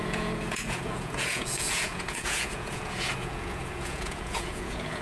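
Handling noise from a plastic bicycle water bottle: light plastic rustles and a series of short clicks as the bottle and its clear plastic dust cap are turned and fitted in the hands, busiest in the first couple of seconds.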